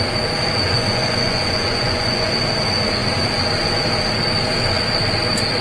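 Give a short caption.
The motor drive of an EMS 7000smz2 vibrating microtome running steadily as it moves the blade to the alignment position and raises the stage.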